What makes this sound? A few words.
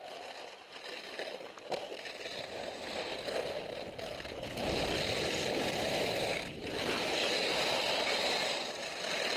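skis on snow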